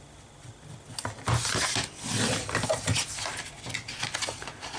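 Sheets of white cardstock being handled and gathered on a cutting mat: paper rustling and sliding with scattered taps, the loudest a sharp knock about one and a half seconds in.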